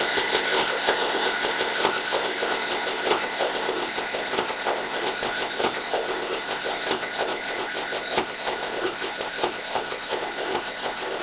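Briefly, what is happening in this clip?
Sharp XE-A107 cash register's built-in receipt printer printing a long end-of-day Z report, a steady mechanical whirr laced with rapid clicks as the paper feeds out line by line.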